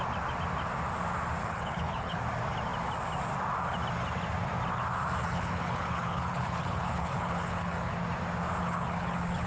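Steady open-air background noise with repeated short runs of quick bird chirps. A vehicle engine hum builds near the end.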